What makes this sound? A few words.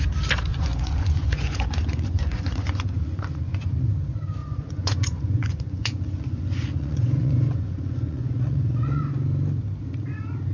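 cat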